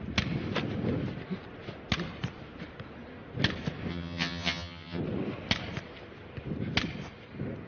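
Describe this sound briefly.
A football being kicked and touched with the foot.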